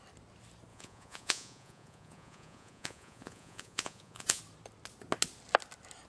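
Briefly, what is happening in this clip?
Scattered sharp clicks and knocks: a cleaver slicing through black pudding onto a wooden chopping board, and wood crackling in a smoking campfire.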